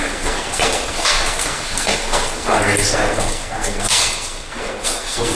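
Footsteps on stairs, with a few sharp steps or knocks, and indistinct male voices.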